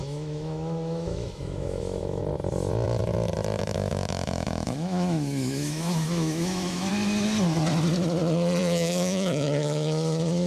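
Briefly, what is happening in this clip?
Renault Clio Rally3 rally car's engine revving hard on a gravel stage, its pitch rising and falling and stepping with gear changes, with gravel scraping and clattering under the tyres.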